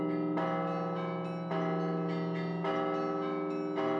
Суздаль, Владимирская обл., Россия - Bell concert
One of the bell concerts in the Spaso-Efimiev Monastery (Monastery of Saint Euthymius), which take place in the beggining of every hour in a day.
Recorded with Zoom H2n near the bell tower.
Владимирская область, Центральный федеральный округ, Россия